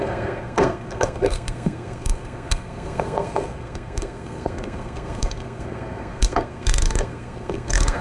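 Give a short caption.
Irregular light clicks, knocks and brief scrapes as a motorcycle's clutch lever mount is worked by hand and turned lower on the handlebar.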